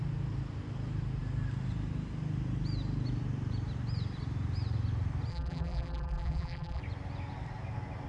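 A bird calls a quick run of short, high, arched chirps, about three a second, starting about two and a half seconds in and stopping about a second before the end, over a steady low rumble.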